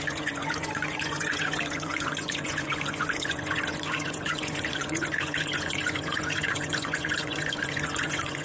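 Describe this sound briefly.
Aquarium water trickling and splashing steadily, as from a filter or fountain outflow, over a steady low electrical hum.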